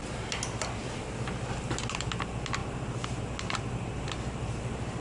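Scattered light clicks, with a quick flurry about two seconds in, over a low steady hum. The clicks are like keys being pressed on a computer keyboard.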